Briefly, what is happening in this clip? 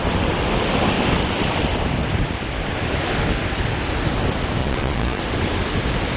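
Surf breaking and washing around the angler's legs, with strong wind buffeting the microphone in a heavy, gusting rumble.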